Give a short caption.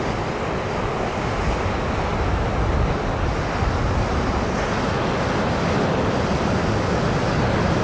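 Ocean surf breaking and washing steadily, with wind buffeting the microphone.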